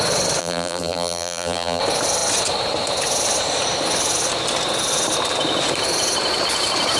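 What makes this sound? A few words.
insects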